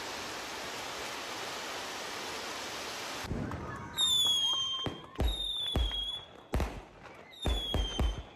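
Fireworks: fountain fireworks hiss steadily for about three and a half seconds. Then aerial fireworks take over, with several whistles falling in pitch and a run of sharp bangs.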